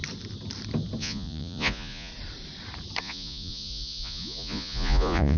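Steady high-pitched drone of insects over calm water, broken by a few sharp clicks and knocks of fishing tackle being handled in an aluminum jon boat. Low-pitched noise swells in the last second.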